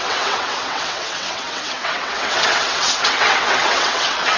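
Water splashing and sloshing as an elephant moves about in a pool, louder for a second or so about three seconds in.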